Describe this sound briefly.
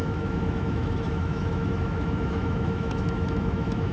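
Airbus A319 cabin noise on final approach: a steady rush of air and engine hum with a few even engine tones.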